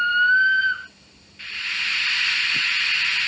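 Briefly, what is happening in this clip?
Sound system of a model steam locomotive.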